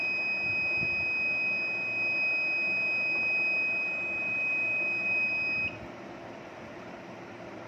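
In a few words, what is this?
meter buzzer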